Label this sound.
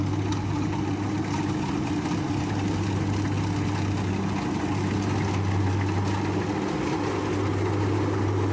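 combine harvester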